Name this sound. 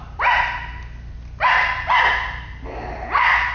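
human voice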